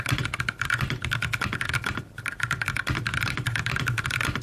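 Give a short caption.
Fast, continuous typing on a 60% mechanical keyboard with Kailh Box Speed Ultimate linear switches in an aluminium case on an aluminium plate. It makes a dense run of clacky keystrokes with a higher-than-normal pitch on the upstroke, and it sounds fairly standard despite the switches' noise-reduction springs.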